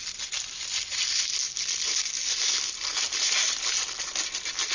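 A small printed wrapper around a toy accessory crinkling as fingers pull it open: a dense run of fine crackles.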